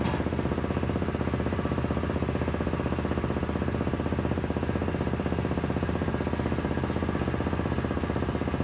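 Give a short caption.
A boat engine running steadily on board, an even mechanical drone that holds the same level and pitch throughout.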